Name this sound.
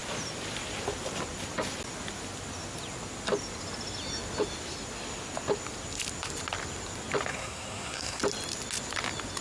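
taps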